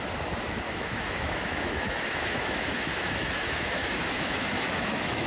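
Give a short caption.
Ocean surf washing onto a sandy beach, a steady rushing noise, with wind buffeting the microphone.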